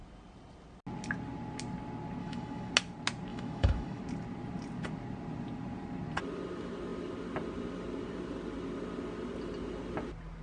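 An air fryer basket clunks shut near the start. After that, small sharp clicks and taps of a plastic squeeze bottle and chopsticks against a ceramic dish, over a steady hum that shifts in tone twice.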